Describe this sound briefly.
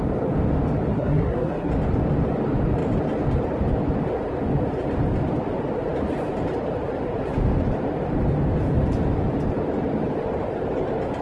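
Scania N94UD double-decker bus heard from inside the passenger saloon while under way: the engine runs at a steady drone, with a few held tones over a dense rumble of road and body noise.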